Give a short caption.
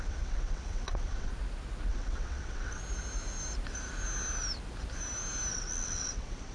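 A few sharp high ticks.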